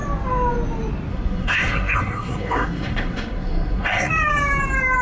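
A cat meowing three times in long, drawn-out meows, each one falling in pitch; the last is the loudest.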